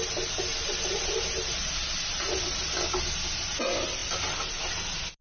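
Potato sticks deep-frying in hot oil, a steady sizzle, as a slotted ladle lifts them out. About three and a half seconds in, the ladle gives one sharp knock against the pan or plate. The sizzle cuts off suddenly near the end.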